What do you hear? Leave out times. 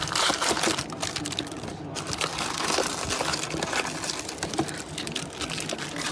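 Trading-card packs and cards being handled by hand: wrappers crinkling and tearing and cards rustling.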